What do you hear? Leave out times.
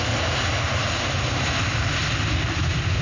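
Airbus A330 jet airliner's engines, a steady deep rumble with a hiss above it, as the aircraft rolls at speed along the runway.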